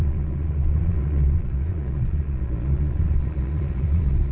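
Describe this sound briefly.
Road noise from the Yokohama tyres of a Hyundai Aura, heard inside the closed cabin at highway speed: a steady low rumble.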